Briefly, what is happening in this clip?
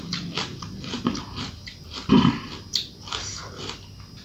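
Close-miked eating sounds of a person chewing mouthfuls of rice mixed with curry: a quick run of wet mouth clicks and smacks.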